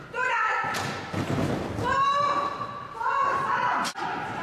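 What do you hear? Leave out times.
High-pitched shouted calls echoing in a large hall.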